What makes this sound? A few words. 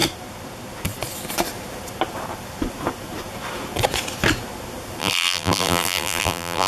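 card pack wrapper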